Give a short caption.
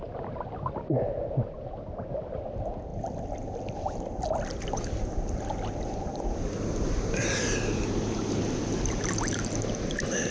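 River water sloshing and splashing around a camera held at the surface, heard muffled, as a dog paddles alongside.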